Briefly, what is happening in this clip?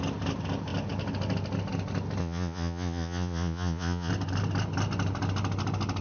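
Twin-turbo 427ci LS V8 idling with a fast, lumpy, even pulse.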